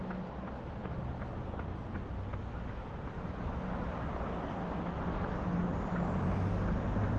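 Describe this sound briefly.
Running footsteps in a steady rhythm.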